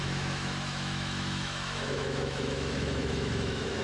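Reciprocating saw running steadily as its blade cuts through a wooden floor joist; the tone of the saw changes about two seconds in.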